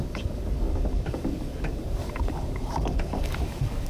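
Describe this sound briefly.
Baitcasting reel being worked while fighting a hooked musky from a boat, giving scattered mechanical clicks and knocks over a low rumble.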